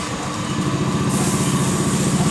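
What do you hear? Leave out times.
A motor running with a low, fast-pulsing drone and a steady high hum.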